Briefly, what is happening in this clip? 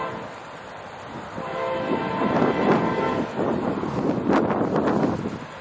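Approaching freight locomotive's air horn sounding a chord.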